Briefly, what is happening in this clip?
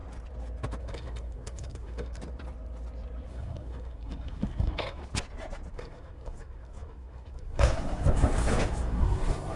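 Scattered light clinks, taps and rattles of small metal brewing gear and tools being handled.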